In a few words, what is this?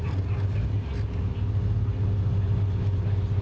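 car engine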